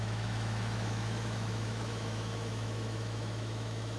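Gehl skid-steer loader's engine running at a steady, even low pitch as the machine drives slowly.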